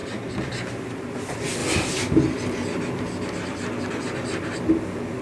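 Marker pen writing on a whiteboard: faint scratchy strokes, the clearest about two seconds in, with a light tick or two.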